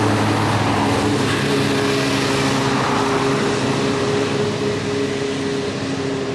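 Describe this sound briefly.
Road traffic noise.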